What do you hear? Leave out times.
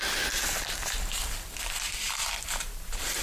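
Rag rubbing gel stain into a scrap maple board: an irregular dry scuffing and rustling of cloth and nitrile glove on wood.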